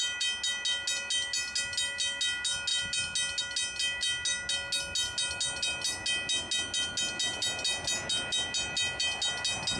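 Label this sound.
crossing bell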